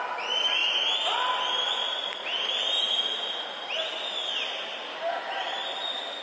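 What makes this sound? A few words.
crowd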